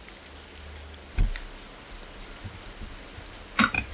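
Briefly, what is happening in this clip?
Eating by hand from steel plates: fingers mixing and squishing rice and curry, and chewing. Dull thumps come a few times.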